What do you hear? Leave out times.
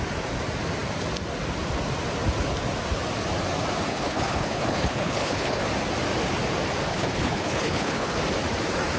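Steady, loud rushing noise with an uneven low rumble underneath, unbroken throughout.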